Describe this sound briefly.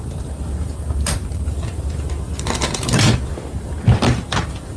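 Scattered clicks and crunches of footsteps on dry debris and grass, a few at a time with gaps between.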